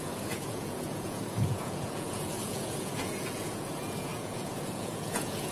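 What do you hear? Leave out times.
Onion-tomato masala sizzling steadily in a frying pan, with a few light clicks of a metal spatula against the pan.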